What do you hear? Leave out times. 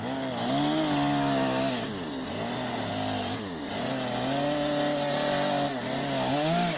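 Two-stroke chainsaw carving western red cedar.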